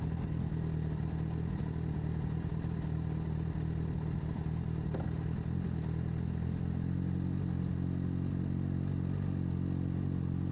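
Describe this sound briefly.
2015 Kawasaki Z1000's inline-four engine, through an SC-Project aftermarket exhaust, idling steadily at a standstill.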